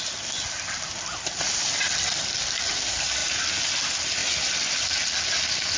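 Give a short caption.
Whole quails sizzling in hot spiced oil in a metal wok, with a spatula stirring and scraping them against the pan.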